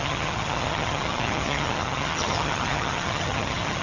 Kuldīga, evening ambience
Little water channel at the church.